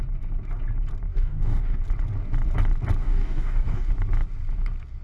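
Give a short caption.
ATV engine revving hard over rough mud, its pitch rising and falling under heavy rumble with many knocks and rattles.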